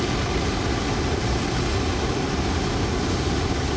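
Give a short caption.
Blower-fed gas burner firing a long open flame, with a steady jet-like rushing noise.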